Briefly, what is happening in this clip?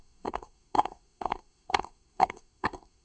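Horse's hooves striking concrete at a trot.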